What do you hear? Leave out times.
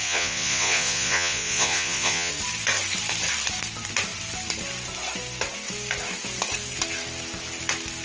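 Minced garlic sizzling in hot canola oil in a wok, with a metal spatula scraping and clicking against the pan again and again as it is stirred.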